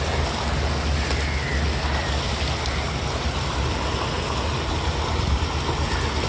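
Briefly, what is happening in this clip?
Outdoor background.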